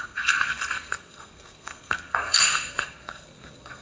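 A spoon stirring and scraping a thick, damp powder paste in a ceramic bowl, with scattered light clicks and two sharper clinks of the spoon on the bowl about two and a half seconds in.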